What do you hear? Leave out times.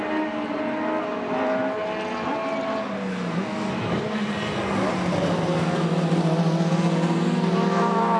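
Toyota AE86 race car's four-cylinder 4A-G engine running hard on track.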